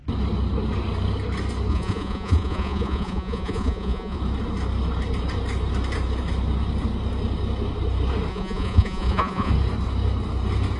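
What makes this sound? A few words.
tractor engine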